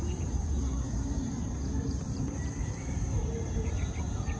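Steady high-pitched drone of insects, such as crickets or cicadas, over a low rumble, with a few faint short chirps.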